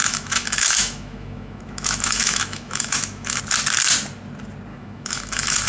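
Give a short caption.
Stickerless 3x3 speedcube being turned by hand.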